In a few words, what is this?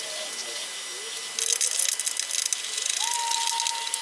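power tool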